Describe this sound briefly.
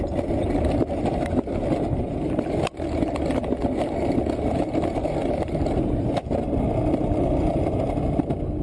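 Alpine coaster sled running fast down its steel rail: a steady rumble of wheels on the track mixed with wind rush.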